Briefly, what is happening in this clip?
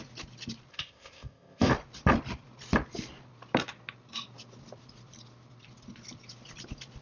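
Irregular clicks, taps and scrapes of metal parts being handled and fitted together as a cast-iron belt lacer with brass combs is reassembled by hand.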